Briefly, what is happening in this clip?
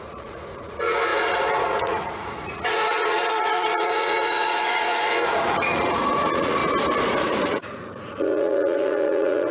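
Locomotive air horns blowing a series of chord blasts, some long and some short, over the rumble of a passing freight train. The horn chord changes pitch abruptly from one stretch to the next, as clips of different trains are cut together.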